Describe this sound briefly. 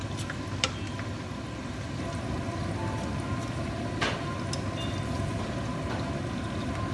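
Spring rolls deep-frying in a pan of hot oil: a steady sizzle, with a few sharp clicks of metal tongs as they are turned.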